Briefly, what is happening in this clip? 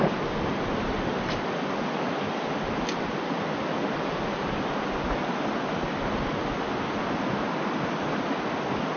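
Steady rush of a small river's flowing water.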